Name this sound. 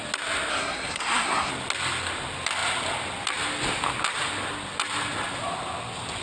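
hockey stick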